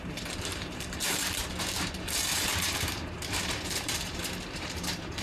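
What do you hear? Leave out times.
Thin clear plastic bag crinkling and rustling as hands pull it open around a jersey.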